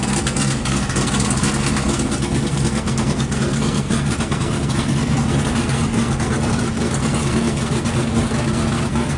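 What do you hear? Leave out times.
Engine of a pro-street C1 Chevrolet Corvette idling steadily and loudly, holding an even note with no revving.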